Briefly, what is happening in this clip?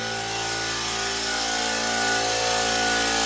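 Upright air compressor running steadily: a loud, even motor-and-pump hum with a hiss above it, growing slightly louder as it goes.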